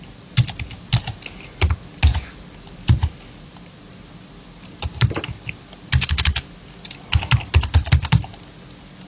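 Typing on a computer keyboard: single keystrokes spaced out at first, then a short pause about halfway, then quicker runs of keystrokes.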